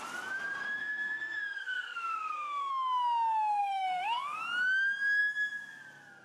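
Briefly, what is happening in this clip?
Fire truck sirens wailing.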